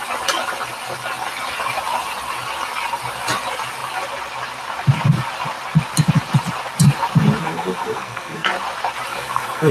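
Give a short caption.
Chicken deep-frying in a pan of hot oil, a faint steady sizzle.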